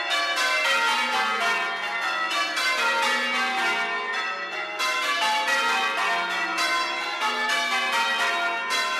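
A ring of eight church bells hung for full-circle change ringing, being rung in a method: a steady, dense stream of overlapping bell strokes, each bell sounding in turn as the order of the bells changes.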